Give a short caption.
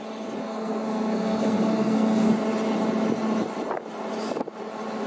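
Train running: a steady machine hum and whine made of several held tones over a noisy rush.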